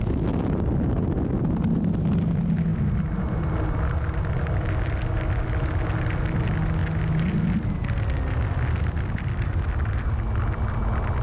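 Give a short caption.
Electric motor and propeller of a Carbon-Z Cessna 150 RC model plane running, under loud wind rush on the microphone.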